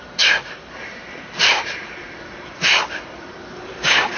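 A man's short, forceful breaths through the mouth, four of them at a steady pace of about one every 1.2 seconds, one with each rep of a seated cable row.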